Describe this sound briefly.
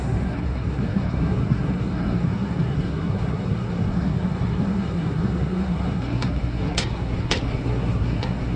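Diesel locomotive engine running.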